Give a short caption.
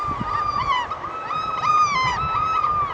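A flock of Eurasian oystercatchers calling in flight: many overlapping piping calls, one after another.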